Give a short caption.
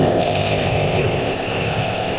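Parilla Leopard 125cc two-stroke kart engine at racing speed, heard onboard.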